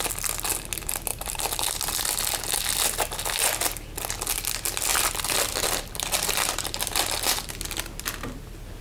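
Clear plastic wrapping crinkling as gloved hands pull it off a small plastic-wrapped enclosure, with irregular crackles that die down near the end.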